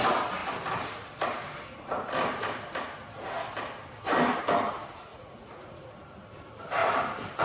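Cord being pulled taut and tied around a motorcycle on a wooden pallet: irregular rustling scrapes and knocks, the loudest a pair near the end.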